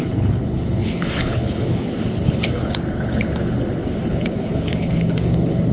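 A steady low motor-like hum, with a few light sharp clicks from handling a spinning rod and reel.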